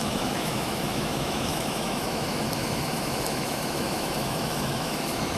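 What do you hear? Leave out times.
Handheld butane blowtorch burning steadily with a continuous rushing hiss as its flame is held on a lump of sulfur to ignite it.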